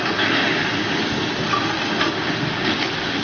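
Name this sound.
mudslide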